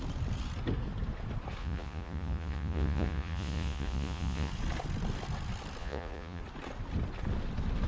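Wind rushing over the microphone and a steady low rumble, with a few faint ticks and rattles, as heard from a cyclocross bike being ridden.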